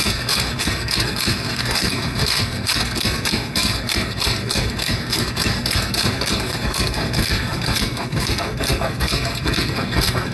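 Pampered Chef hand-pump whipped cream maker being pumped to whip heavy cream: an even, rapid clatter of plunger strokes, about four a second.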